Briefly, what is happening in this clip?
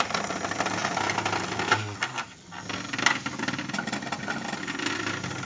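Hexbug Nano v2's vibration motor buzzing as the little bug skitters and rattles along the plastic track.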